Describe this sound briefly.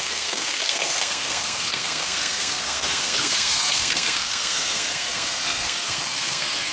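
Garden hose spraying water through an air-conditioner condenser's coil fins, a steady hiss and patter of water rinsing out the coil cleaner and grime.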